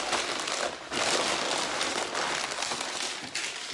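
Sheets of white packing paper rustling and crinkling as they are wrapped around a drinking glass, loudest a little over a second in.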